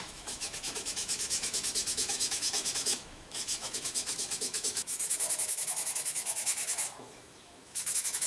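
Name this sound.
sandpaper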